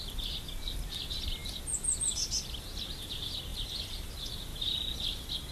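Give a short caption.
Songbirds singing in the background: a steady high twittering chorus.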